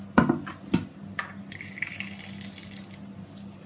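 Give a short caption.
Fine bulgur scraped with a spoon from a glass bowl onto a stainless steel tray.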